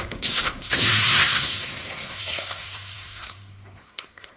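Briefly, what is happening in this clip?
Rice being washed by hand in a steel pot: grains rubbed and stirred in water.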